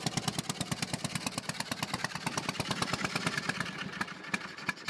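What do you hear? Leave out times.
1996 Harley-Davidson Fat Boy's 1340 cc Evolution V-twin idling steadily, an even run of firing pulses.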